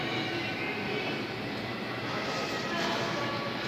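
Steady background noise with a faint hum, and no distinct event.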